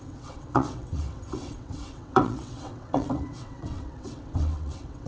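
Silicone spatula scraping and knocking against a nonstick frying pan while stirring garlic and flour frying in a little oil, with a few sharp knocks spread irregularly among the scraping.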